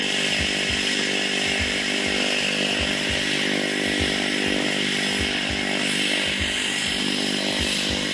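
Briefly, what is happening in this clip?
An engine running at a steady, unchanging pitch, with irregular low buffeting of wind on the microphone.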